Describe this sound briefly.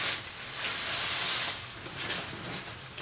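Rummaging for a replacement ink.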